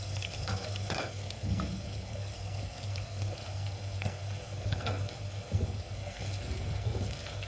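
Sliced onions sizzling steadily in hot oil in a nonstick wok, with a few short scrapes and knocks of a spatula stirring them. A steady low hum runs underneath.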